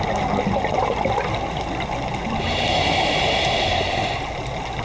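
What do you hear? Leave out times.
Underwater sound of a scuba diver breathing through a regulator.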